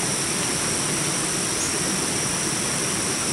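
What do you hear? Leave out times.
A steady, high-pitched chorus of insects, two unbroken high tones over a constant hiss of open-air ambience.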